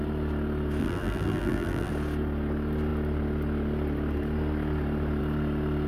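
ATV engine running at a steady speed while riding across a field, a constant low drone that cuts off suddenly near the end.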